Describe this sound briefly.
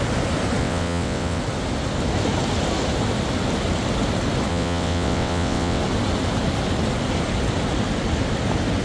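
River water rushing steadily over a rocky cascade, a constant hiss of moving water.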